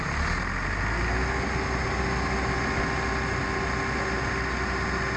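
REED A40 trailer concrete pump's diesel engine running steadily, with a steady whine joining in about a second in.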